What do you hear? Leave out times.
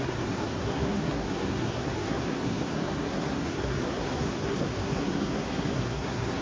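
River rapids rushing over rocks: a steady, unbroken sound of white water.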